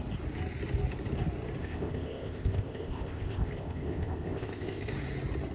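Wind rushing over the microphone while skiing downhill, a steady low buffeting rush.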